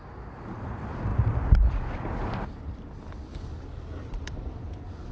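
Wind buffeting the microphone outdoors: a rush of noise with low rumble that swells about one and a half seconds in and drops off sharply soon after, then a quieter steady hiss.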